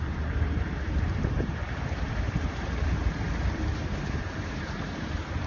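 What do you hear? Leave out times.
A vehicle's engine running with a steady low rumble and a wash of water noise, heard from inside the cab as it drives through a flooded street.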